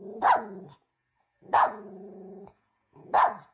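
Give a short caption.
Dogs barking.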